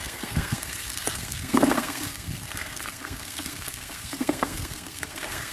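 Wet small fish being scooped with a plastic basket from a bamboo basket: the fish slithering and rustling with water trickling and dripping, and a louder wet scrape about two seconds in.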